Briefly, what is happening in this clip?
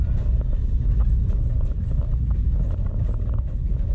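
Wire shopping cart rolling along a hard store floor: a steady low rumble from the wheels with light rattling and clicking of the metal basket.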